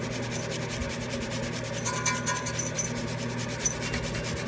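Small hand brush scrubbing rust scale off a truck's wheel hub and knuckle around the wheel speed sensor bore, in quick, rapid back-and-forth strokes. This is rust buildup that is cleared so the sensor can sit flush again.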